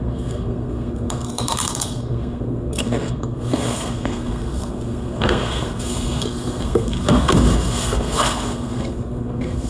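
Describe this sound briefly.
Crunchy bites and chewing of a raw green vegetable stick, mixed with rustling as fabric is handled close to the microphone, in short irregular strokes over a low steady hum.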